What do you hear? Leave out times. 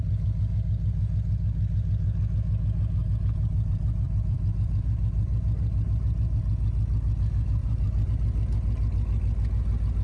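Truck engine idling steadily with an even pulse.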